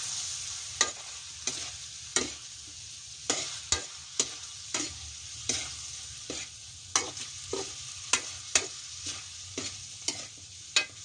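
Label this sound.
stir-frying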